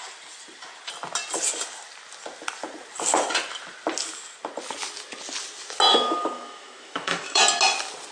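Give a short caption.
Wooden spatula stirring and scraping thick batter in a stainless steel mixing bowl, with irregular taps against the metal.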